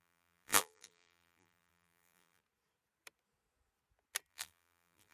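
A .25 calibre Benjamin Marauder PCP air rifle fires once, a sharp report with a brief ring, followed by a smaller click. Then come several crisp metallic clicks as the bolt is worked back and forward to chamber the next pellet.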